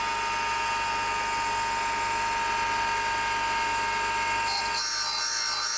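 Warren & Brown valve refacer running with a steady motor whine from its spinning stone and valve chuck; about four and a half seconds in, the stone bites into the worn valve face and a louder hissing grind starts, run dry with the oil left off. The grind is recutting the worn face back to the right angle.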